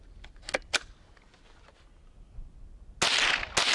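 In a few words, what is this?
rifle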